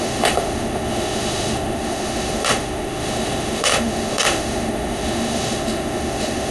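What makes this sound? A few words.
hand work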